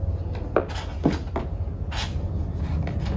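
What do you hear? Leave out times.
Plastic squeegee scraping in short, irregular strokes across wet paint protection film on a car headlight, pressing the slip solution out from under the film, with a few sharper clicks; a steady low hum runs underneath.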